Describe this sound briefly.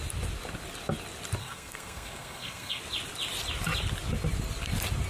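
A knife cutting raw pork ribs apart on a wooden chopping board.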